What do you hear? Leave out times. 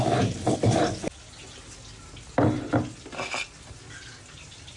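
Stone roller grinding wet spices, garlic and ginger on a shil-nora grinding slab: rough stone-on-stone scraping in bursts of rapid back-and-forth strokes, with pauses between the bursts.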